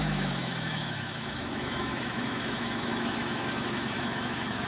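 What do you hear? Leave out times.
Engine of a 50-inch wide live-edge portable bandsaw mill running steadily.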